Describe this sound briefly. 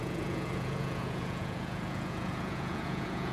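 The 15 hp engine of a tow-behind ATV mower runs steadily just after a choke start.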